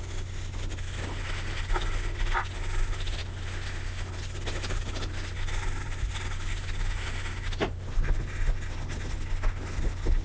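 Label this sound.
dusting brush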